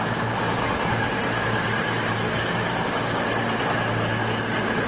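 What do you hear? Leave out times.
CrossCountry Voyager diesel multiple unit passing through.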